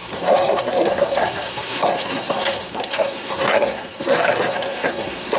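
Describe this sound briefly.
Brunswick A2 pinsetter cycling, with pins dropping into the pinwheel's pockets in a series of clanks. Several of them set off a ringing metallic gong: the pinwheel's silencer cord is missing, so the wheel vibrates instead of damping the impacts.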